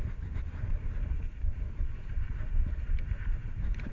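Wind buffeting the microphone of a camera on a moving bicycle: a heavy, unsteady low rumble, with a few faint ticks from the bike or road.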